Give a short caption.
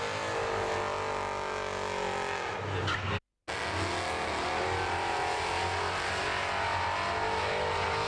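Super Sedan drag-racing cars' engines at full throttle, launching and running down the strip, their pitch climbing and dipping.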